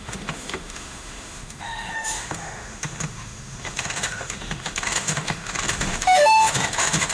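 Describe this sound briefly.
Old black domestic sewing machine stitching a shirt collar.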